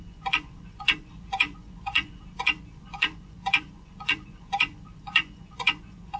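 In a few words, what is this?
clock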